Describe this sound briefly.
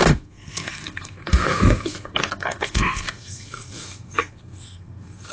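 Handling noises: scattered sharp taps and knocks and short rustles as a tablet and plush toys are handled on a carpeted floor, with quiet gaps between.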